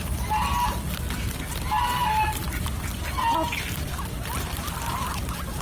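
Guinea pigs giving short, pitched squealing calls while feeding, four in all, the last one fainter.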